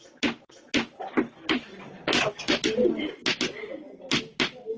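Chalk tapping and scratching on a blackboard as a heading is written: about a dozen sharp, irregular taps in quick succession.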